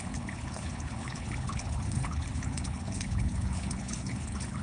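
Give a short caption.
Clear, shallow stream running over rocks in a small cascade: a steady rush of water with fine splashes.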